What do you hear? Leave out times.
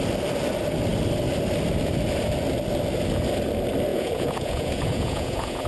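Street luge rolling downhill at speed: wind on the microphone and urethane wheels on asphalt make a loud, steady rumble.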